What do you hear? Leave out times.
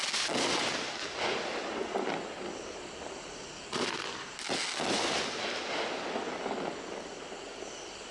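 A 21-shot, 1.2-inch straight-fire fireworks cake firing.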